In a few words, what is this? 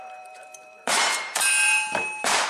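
steel target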